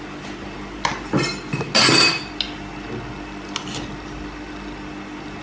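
Metal spoon knocking and scraping against the side of a metal cooking pot while scooping cooked rice and beans: a few clinks about a second in, the loudest scrape about two seconds in, then a few light ticks. A faint steady hum runs behind.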